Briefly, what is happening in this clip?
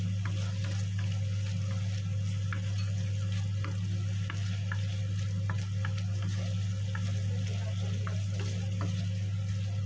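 Chopped garlic, onion and tomato sizzling in oil in a wok while a wooden spatula stirs and scrapes them, over a steady low hum.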